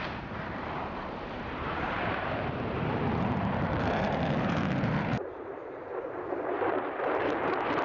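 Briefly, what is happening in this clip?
Fighter jet engines thundering through a series of airshow passes. First an F-16 in afterburner.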